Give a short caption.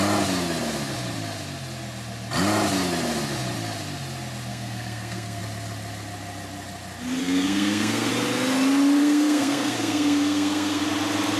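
Audi R8's 5.2-litre FSI V10 with an Akrapovic slip-on exhaust starting with a sharp flare of revs that falls back.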